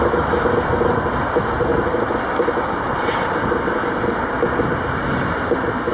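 MaK class 6400 diesel-electric shunting locomotive running slowly past. A steady low engine and running noise, with a few short squeaks scattered through it.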